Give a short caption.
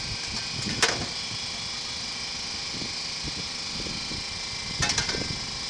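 Repeated sharp metal clanks as a cut-open scroll compressor's steel shell is knocked against a steel bench to work the motor loose.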